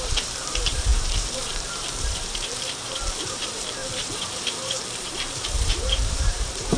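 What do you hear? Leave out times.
Beef steaks sizzling on a hot, oiled flat steel teppan griddle: a steady frying hiss.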